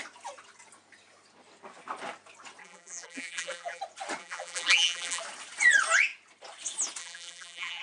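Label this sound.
water splashing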